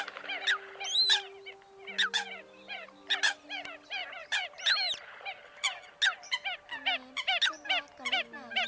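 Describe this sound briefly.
A flock of Eurasian coots calling: many short, sharp call notes overlapping in quick succession, with several louder high calls standing out and a few held low tones underneath.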